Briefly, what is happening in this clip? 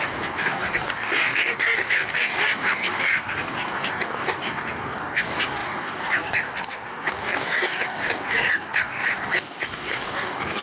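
A crowd of mallards calling close up: a dense, unbroken stream of short quacks and chattering calls.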